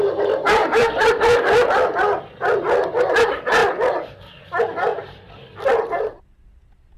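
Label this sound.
dog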